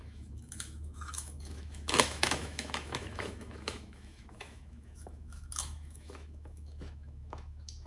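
A person chewing crunchy popcorn with the mouth closed: soft irregular crunches, the sharpest a little over two seconds in and another near six seconds.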